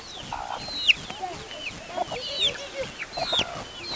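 A flock of chickens calling while being fed: many short, high chirps that fall in pitch, several a second, over scattered lower clucks.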